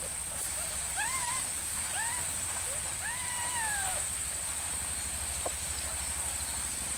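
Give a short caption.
Young nursing kittens mewing faintly, three thin high calls that rise and fall, the last one longer and trailing down.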